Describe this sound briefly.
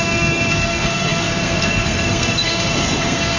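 Superior 48-inch Razertail truck unloader running steadily as asphalt millings are unloaded from a bottom-dump trailer.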